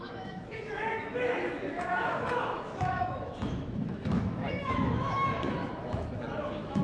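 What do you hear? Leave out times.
Basketball being dribbled on a hardwood gym floor, short bounces ringing in the large hall.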